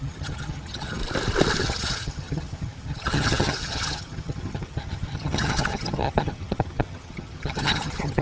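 A hooked fish thrashing at the water's surface as it is landed, splashing in about four bursts, with small clicks and knocks in between.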